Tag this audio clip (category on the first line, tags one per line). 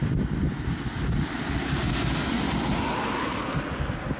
Soundscapes > Urban
car
city
driving
tyres